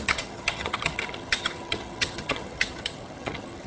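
Typing on a computer keyboard: irregular, separate keystroke clicks as a line of code is entered.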